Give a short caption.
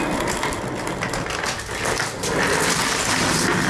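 Office chair casters rolling over rough concrete, a continuous grinding rattle with small clicks and knocks.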